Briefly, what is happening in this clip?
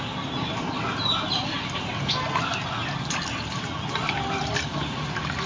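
Wooden spoon stirring a watery jelly-powder mixture in an aluminium pot: liquid swishing, with scattered light clicks of the spoon.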